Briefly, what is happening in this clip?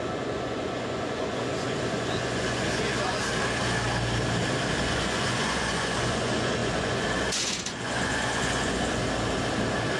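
Class 66 diesel locomotive's two-stroke V12 engine idling steadily while it stands, with another train passing close by.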